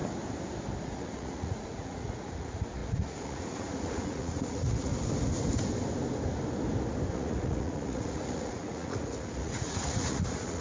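Ocean surf washing steadily onto the beach, with wind gusting irregularly on the microphone.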